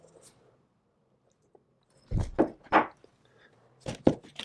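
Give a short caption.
Small metal parts being handled, wiped and set down: scattered clinks, clicks and scrapes.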